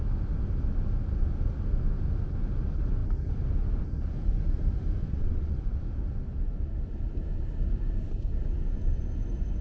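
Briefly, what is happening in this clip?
Steady low rumble of a Shinkansen passenger cabin.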